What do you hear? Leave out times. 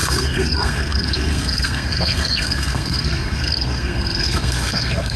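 A few light knocks and handling noises from PVC pipe.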